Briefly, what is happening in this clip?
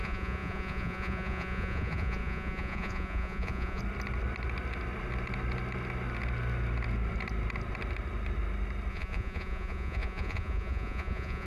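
Motorcycle engine running under way.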